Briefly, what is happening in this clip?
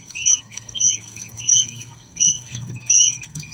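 Quail chicks peeping and chirping.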